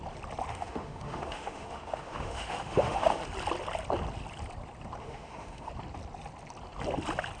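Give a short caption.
Canoe paddles dipping and splashing in the water as a war canoe is paddled.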